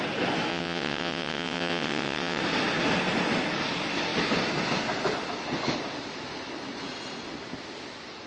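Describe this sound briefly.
São Paulo Metro train pulling out of a platform. Its running noise builds as it gathers speed.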